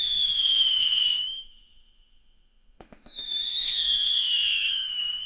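Two firework screamers in turn, each a loud, high shriek that falls slightly in pitch, set off with a few sharp pops. The first fades about one and a half seconds in, and the second starts about three seconds in.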